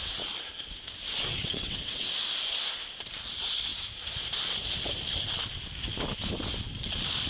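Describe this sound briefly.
Skis hissing and scraping over packed snow during a downhill run.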